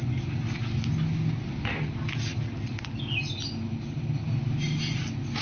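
A steady low hum with a few faint taps and knocks, and a brief high chirp about three seconds in.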